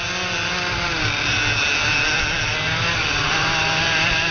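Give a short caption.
IAME Leopard 125cc two-stroke kart engine at racing speed, heard from the driver's helmet camera: the pitch climbs along the straights and drops each time the driver lifts for a corner, over steady wind noise.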